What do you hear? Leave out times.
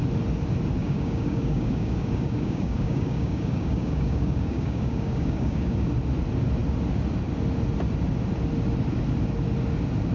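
Steady low rumble of airflow and turbofan engines, heard inside the passenger cabin of an Airbus A321neo airliner in flight, with a steady mid-pitched tone running through it.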